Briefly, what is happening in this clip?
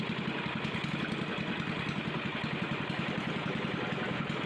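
Single-cylinder 420 cc petrol engine, freshly overhauled with a 0.50 oversize piston, running steadily.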